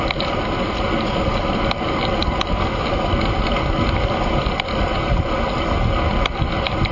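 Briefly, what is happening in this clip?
Loud, steady rush of wind over the microphone of a handlebar-mounted camera on a moving road bike, mixed with the hum of its tyres on asphalt.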